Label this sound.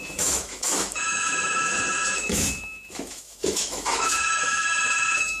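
phone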